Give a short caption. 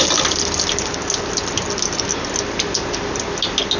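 Plantain slices sizzling and crackling in hot oil in a wire-basket frying pot.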